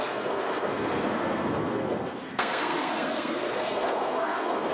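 Truck-mounted multiple rocket launcher firing: a loud, continuous rushing roar, broken by a sharp blast about two and a half seconds in, after which the roar carries on.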